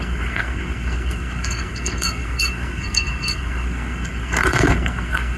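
A cat eating dry kibble from a ceramic bowl: faint crunching and clicking as it chews, with one louder crunch a little under four and a half seconds in.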